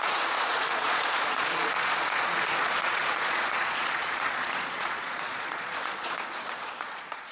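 Audience applauding, many hands clapping at once, the applause slowly thinning and then cut off abruptly near the end.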